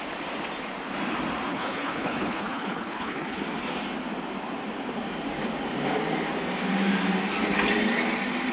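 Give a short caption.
Streetcars of the Nagasaki Electric Tramway running on street track amid road traffic: a steady rolling rumble.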